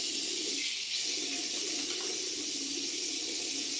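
Bathroom sink tap running steadily into the basin, a constant hiss of water with no break.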